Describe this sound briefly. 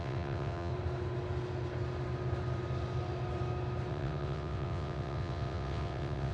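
Coal train's hopper cars rolling past: a steady rumble of steel wheels on rail, with a few thin, steady whining tones above it.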